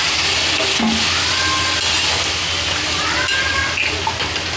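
Onion-tomato masala sizzling in a hot pan as a steel slotted spatula stirs it, with water just added to make the gravy. The spatula clacks sharply against the pan several times.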